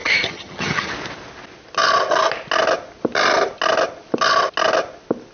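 Plastic squeeze bottle of ketchup sputtering and squirting as it is squeezed: about five short, wet, farting spurts of air and sauce in quick succession, after a click near the start.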